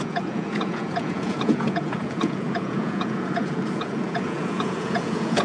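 Car turn-signal indicator ticking steadily for a right turn, over the car's engine and road noise inside the cabin.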